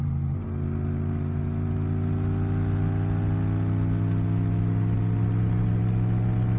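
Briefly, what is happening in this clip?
Yamaha MT-07's 689 cc parallel-twin engine under way.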